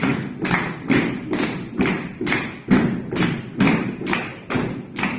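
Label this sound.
thump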